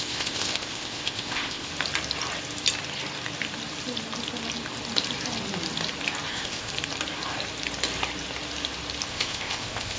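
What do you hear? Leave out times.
Cornflour-coated boiled chickpeas deep-frying in hot oil in a pan: a steady, dense sizzle full of sharp crackles and pops, with a slotted spoon stirring through the oil.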